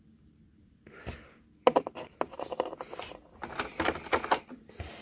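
Clear plastic blister tray crinkling and clicking as fingers pick through it: a quick, uneven run of sharp clicks and crackles starting about two seconds in.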